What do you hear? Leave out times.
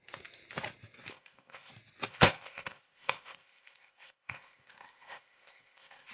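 Packing tape being peeled and ripped off a cardboard box in short, irregular tears, with clicks and scrapes from the cardboard flaps.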